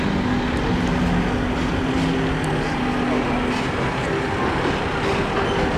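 Diesel construction machinery running: a steady rumble with low engine tones that shift in pitch every second or so.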